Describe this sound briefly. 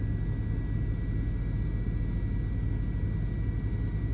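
Cabin noise inside a McDonnell Douglas MD-88 rolling slowly on the ramp: a steady low rumble with a steady high-pitched whine over it.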